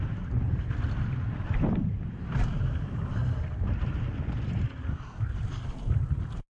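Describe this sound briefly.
Wind buffeting an action camera's microphone on a fast mountain-bike descent down a dirt trail, a loud continuous low rumble. Over it come frequent sharp knocks and rattles from the bike going over bumps.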